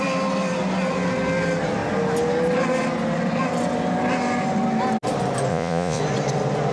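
Several micro modified dirt-track race cars running hard around the oval, their engine notes overlapping and rising and falling as they go through the turns. The sound cuts out for an instant about four and a half seconds in.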